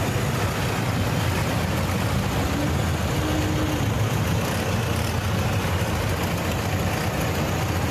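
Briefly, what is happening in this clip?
Diesel farm tractor engines idling, a steady low rumble.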